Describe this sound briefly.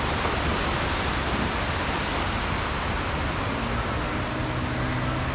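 Sea waves breaking and washing up a sandy beach: a steady rush of surf.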